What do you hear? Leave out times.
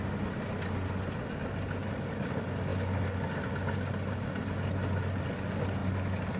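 Tracked rice combine harvester running steadily as it cuts and threshes rice, its diesel engine holding an even hum under the clatter of the cutting and threshing machinery.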